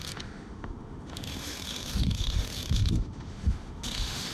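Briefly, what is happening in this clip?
Fly reel clicking as it is cranked by hand to reel in a hooked trout, in spells broken by brief pauses.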